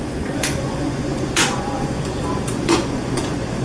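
Plastic clips of a Google Nexus 5's inner plastic cover snapping loose as it is pried off by hand: a few sharp clicks, the loudest about one and a half seconds in and just before three seconds.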